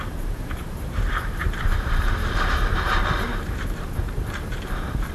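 A donkey nibbling and chewing at its own hind hoof and leg: faint crunching and scraping, heaviest in the middle and again near the end.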